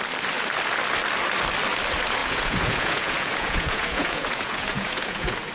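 Arena crowd applauding. It swells over the first second, holds steady, and dies away near the end.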